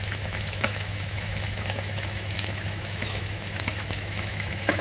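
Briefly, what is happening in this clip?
Syrniki (cottage-cheese pancakes) frying in oil in a nonstick pan, slowly cooking through: a steady soft sizzle full of fine crackles over a low steady hum.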